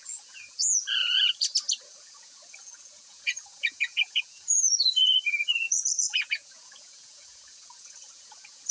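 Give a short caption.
Brown-chested jungle flycatcher (sikatan rimba dada coklat) singing in short bursts of high, quick whistled phrases with rapid up-and-down slurs and trills.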